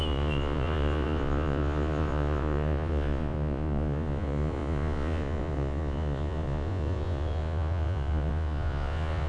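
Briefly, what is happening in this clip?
Riding a motorcycle in street traffic.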